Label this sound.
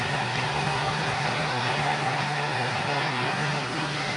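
truck engine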